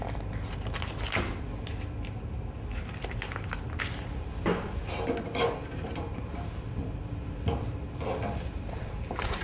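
Butter being cut from a foil-wrapped block and put into a small stainless steel saucepan with a knife: scattered light clinks of knife on metal and foil crinkling, with a busier rustle and clatter near the end.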